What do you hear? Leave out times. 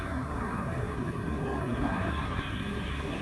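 Boeing 767-300ER twin jet engines at climb power, heard from the ground as the airliner climbs away after takeoff.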